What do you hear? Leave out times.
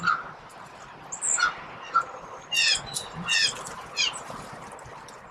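Small songbirds chirping and chipping at feeders: short, sharp, high calls, scattered and repeated throughout, some in quick falling runs.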